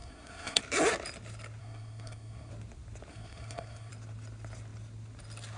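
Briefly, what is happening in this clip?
Silicone pop-it being handled, with rubbing and scraping.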